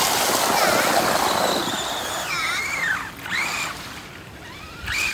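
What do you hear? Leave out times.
Electric motors of radio-controlled FTX Sidewinder crawler trucks whining as the trucks drive through deep puddle water.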